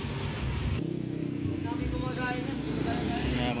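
A motorcycle engine running as it passes close by, mixed with people's voices in the second half.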